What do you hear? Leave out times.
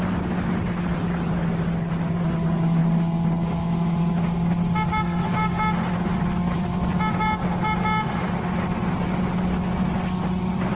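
Motorcycle engine running at a steady cruising speed with wind rush.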